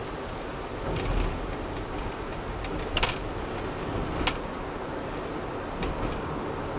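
Car running on the road, heard through a dashcam's built-in microphone inside the cabin: a steady low road-and-engine rumble, with two sharp clicks around the middle. The sound cuts off abruptly near the end.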